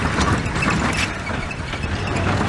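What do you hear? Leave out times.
Open safari vehicle driving off-road through rough bush: steady engine and driving noise.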